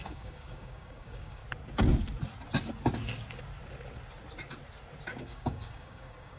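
A small electric car's door shutting with one solid thud about two seconds in, followed by a few lighter clicks and knocks.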